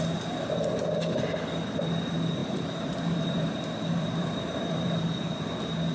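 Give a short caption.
Small scissors snipping around a paper postage stamp: a few faint, short cuts spread through, over a steady low hum and a thin high whine.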